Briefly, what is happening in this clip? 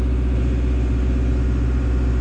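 Caterpillar 317 excavator's diesel engine running steadily, a constant low hum with no change in speed.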